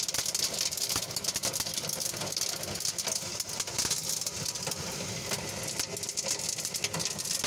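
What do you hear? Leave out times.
Hailstorm with wind-driven rain: a dense, continuous rattle of hailstones striking over a hiss of heavy rain, swelling louder in gusts several times.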